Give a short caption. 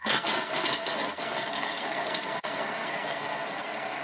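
Thermomix motor and blade spinning at speed 5, chopping a quartered onion in the bowl.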